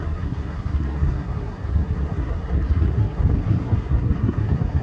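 An engine idling with a steady low rumble.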